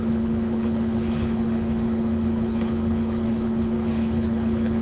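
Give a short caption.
Steady mechanical hum at a constant pitch, with a low rumble beneath it, like a fan or motor running.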